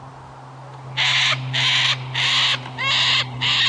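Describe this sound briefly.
Sulphur-crested cockatoo screeching.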